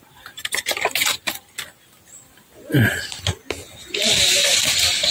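Light clicks and rustling of cloth in a plastic basket as young civets are handled, a single knock about three seconds in, then a breathy hiss lasting about a second near the end.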